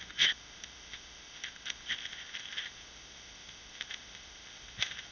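Muffled underwater sound picked up by a camera submerged on a fishing line: quiet, with scattered faint clicks and short scratchy ticks, and one sharper click near the end.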